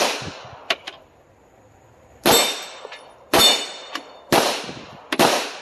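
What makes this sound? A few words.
pistol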